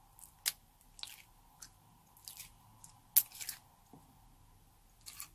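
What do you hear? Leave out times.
Soft slime being pulled and pressed out of a plastic flower-shaped tray, with scattered sticky clicks and pops and light plastic handling noise.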